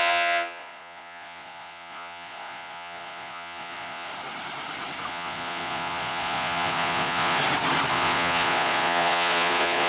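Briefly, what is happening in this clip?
WDM3D diesel-electric locomotive sounds a short, loud horn blast.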